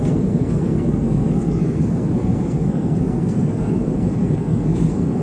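Jet airliner cabin noise in flight: a steady low rumble with no change in level.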